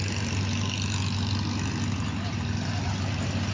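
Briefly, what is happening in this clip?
A steady low engine drone running without change, with faint voices in the background.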